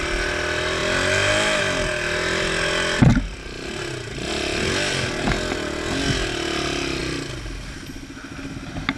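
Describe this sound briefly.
A Racer enduro motorcycle's single-cylinder engine running as it rides a rough, rutted dirt track.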